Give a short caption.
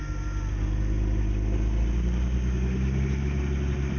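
Rock-crawler buggy's engine working under load as it climbs boulders, revving up and easing off several times.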